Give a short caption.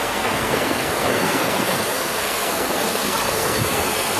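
Steady rush of wind and sea water around a sailboat under way, an even noise with no distinct events.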